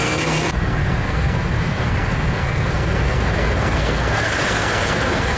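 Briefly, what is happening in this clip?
Street traffic: jeepneys' diesel engines running and passing by on the road.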